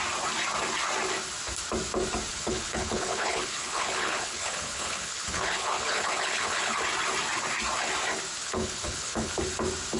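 Minced garlic sizzling and bubbling as it fries in melted butter in a pan, stirred with a wooden spatula that knocks and scrapes against the pan a few times, mostly near the start and again near the end.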